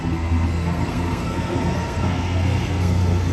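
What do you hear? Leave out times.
Sydney Trains Waratah double-deck electric train running in alongside the platform.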